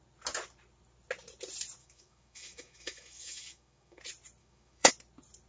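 Plastic kitchen containers and a measuring spoon being handled: a series of sharp clicks and knocks as lids are opened and the spoon taps against plastic, with a couple of short scraping sounds between. The sharpest knocks come near the end.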